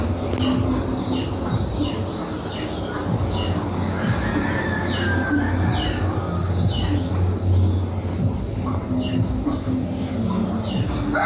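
Outdoor ambience: a steady background with short, high, falling chirps repeating about once a second and a single sharp click about half a second in. Right at the end a rooster starts to crow.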